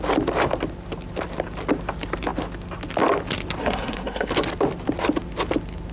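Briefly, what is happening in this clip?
Irregular scuffling, rustling and soft knocks of several people crouching and shifting about on the ground.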